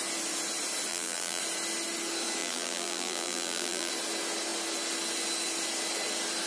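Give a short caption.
Walk-behind auto scrubber dryer running while it scrubs and squeegees a hard floor. Its suction motor gives a loud, steady rush of air over an even hum and a faint high whine.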